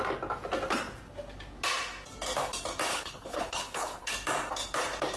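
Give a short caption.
Lipstick tubes and small cosmetic bottles clacking and clinking as they are set down into clear acrylic makeup organizers.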